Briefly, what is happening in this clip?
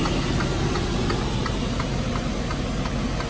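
Low, steady rumble of a Freightliner Cascadia semi truck's diesel engine heard from inside the cab.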